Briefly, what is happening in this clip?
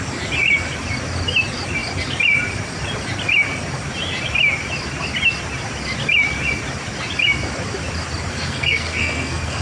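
Sooty-headed bulbuls (kutilang) calling in a lively morning chorus.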